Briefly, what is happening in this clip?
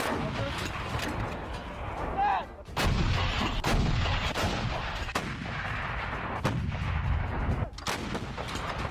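Towed artillery gun firing again and again.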